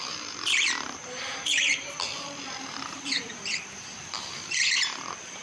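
Budgerigar chicks chirping: four short, high chirps spread over a few seconds.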